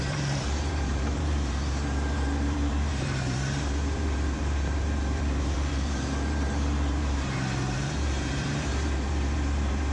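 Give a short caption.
Kubota B2601 compact tractor's three-cylinder diesel engine running steadily under load as the tractor pushes soil with its front loader bucket. The engine note changes briefly several times.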